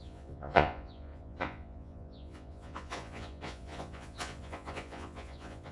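Two sharp knocks about half a second in, then a tarot deck shuffled by hand, a quick, irregular run of soft papery clicks as the cards slide and tap against each other.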